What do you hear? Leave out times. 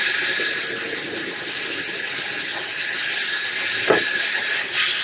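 Band saw running and cutting through thick wooden blocks.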